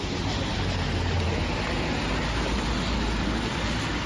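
Street ambience: a steady hiss of car tyres on a wet road, with a low traffic rumble that builds slightly toward the end.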